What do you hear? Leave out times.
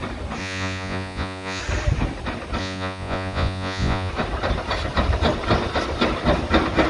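Hunslet Austerity 0-6-0 saddle-tank steam locomotive working a train past.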